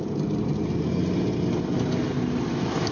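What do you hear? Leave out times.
Car engine running while the car drives through deep floodwater, with water rushing and sloshing under and around it, heard from inside the cabin.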